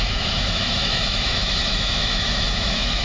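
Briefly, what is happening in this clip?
Antonov An-124-100's four Lotarev D-18T turbofan engines running steadily with a whine of several tones as the aircraft taxis onto the runway.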